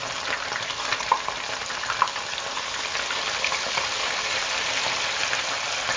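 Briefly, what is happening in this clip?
Whole seasoned fish deep-frying in a pot of hot vegetable oil: a steady sizzle with scattered crackles and pops.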